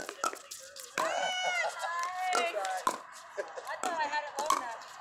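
Pickleball paddles hitting a hard plastic ball during a rally: a string of about seven sharp, irregularly spaced pocks.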